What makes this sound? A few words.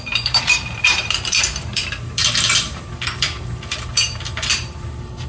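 chain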